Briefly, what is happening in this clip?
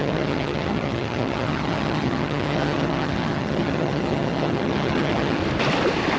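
Sea water rushing and splashing along the hull of a sailboat under sail, with wind buffeting the microphone.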